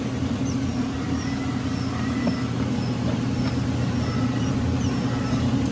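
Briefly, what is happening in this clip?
Newly hatched quail chicks peeping.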